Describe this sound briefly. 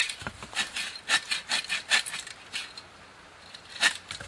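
Dry sticks and dead branches cracking and snapping as they are broken and handled.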